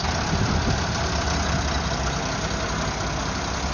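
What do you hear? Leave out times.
Diesel engine of a Sakai TS150 pneumatic-tyre road roller running steadily close by as it compacts fresh asphalt.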